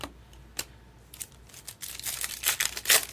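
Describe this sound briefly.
Trading-card pack wrappers being torn open and crinkled by hand, in two spells of rustling.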